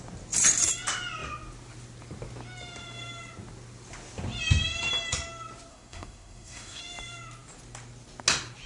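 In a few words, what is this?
cat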